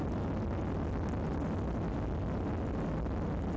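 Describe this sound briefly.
Jet airliner's engines and airflow heard from inside the passenger cabin during the climb just after takeoff: a loud, steady, deep-pitched noise with no breaks.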